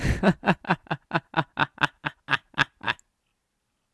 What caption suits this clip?
evil chuckle human laugh
the sound of a villain laughing
human, laugh, evil, laughter